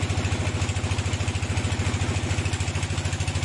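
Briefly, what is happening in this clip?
An engine running steadily at a constant speed, with a strong low hum.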